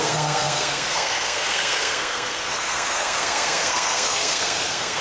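Radio-controlled dirt oval race cars running: a steady rushing noise with high whines that swell and fade as cars go by.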